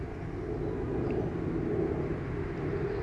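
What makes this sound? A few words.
train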